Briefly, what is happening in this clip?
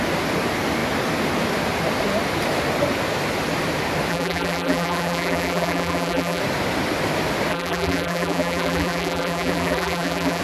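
Small mountain creek running over rocks and spilling down small cascades into a pool.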